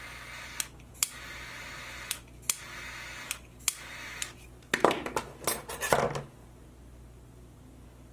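A lighter is lit again and again, each time with a click and then about a second of steady flame hiss, melting the frayed ends of nylon 550 paracord. After that comes a quick run of clicks and clatter as tools are handled.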